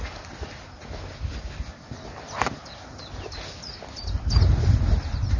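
Footsteps on a soft dirt footpath, irregular steps, with low rumbling gusts of wind on the microphone growing louder about two-thirds of the way in, and a few faint high chirps.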